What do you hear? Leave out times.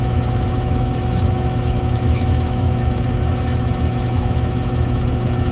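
Electric potter's wheel running with a steady, unchanging hum as the clay spins.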